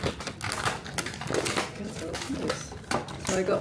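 Irregular clicks and crackles of close handling, several a second, with a few spoken words near the end.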